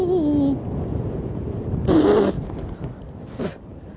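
A person's long, wavering groan falling in pitch, trailing off under a second in. About two seconds in comes a short, loud rush of noise, and a fainter brief one near the end.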